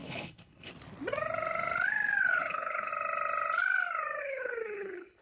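A person making a vehicle-engine noise with their voice while playing with toy cars. The sound slides up, holds steady for about three seconds, then slides down and stops.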